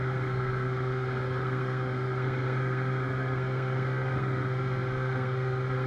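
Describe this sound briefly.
An aluminum boat's outboard motor running at steady throttle, pushing the boat along the river: an even drone that holds one pitch.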